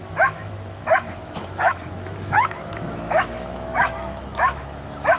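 A dog barking over and over at an even pace, about three barks every two seconds.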